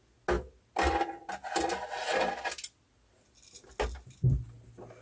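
Screwdriver and small screws being handled on the CD changer's mechanism: a sharp click about half a second in, a stretch of scraping and rattling, then two knocks near the end.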